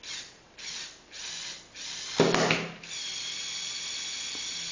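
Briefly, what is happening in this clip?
Lego Technic crane mechanism working: four short bursts of mechanism noise.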